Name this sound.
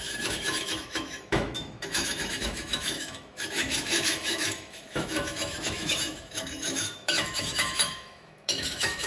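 metal scraping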